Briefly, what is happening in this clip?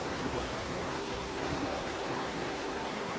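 Steady rushing of a flowing stream, an even hiss with no rhythm.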